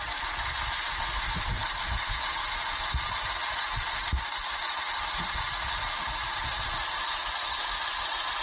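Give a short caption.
A 1/6-scale Ford 427 SOHC model V8 engine running, its small electric motor turning the model's crank, pistons and valvetrain with a steady mechanical whir.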